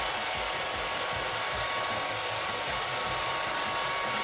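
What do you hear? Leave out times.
Remington hair dryer with a diffuser attachment running steadily, with a faint steady whine from its motor.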